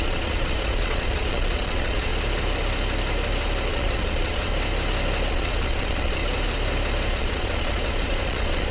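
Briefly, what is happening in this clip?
Tow truck's engine idling steadily, with a low, even throb.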